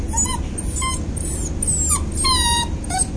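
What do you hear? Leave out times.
Puppy whimpering.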